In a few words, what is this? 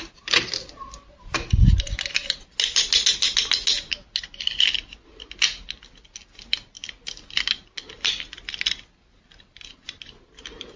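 plastic toys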